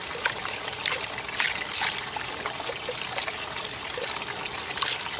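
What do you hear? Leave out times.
Backyard fountain water trickling steadily.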